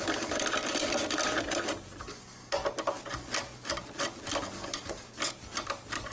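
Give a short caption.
Screwdriver turning the steel screws that hold a backpack blower's muffler.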